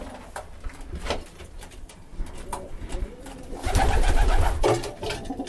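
Racing pigeons cooing in the loft, with a few sharp clicks and a louder rustling stretch about three and a half seconds in.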